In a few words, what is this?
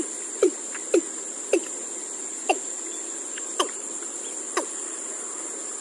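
cricket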